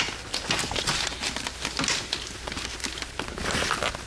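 Scattered light clicks, taps and rustling from hands handling a socket on a starter mounting bolt, turning it by hand. The clicks come irregularly, with no ratchet rhythm.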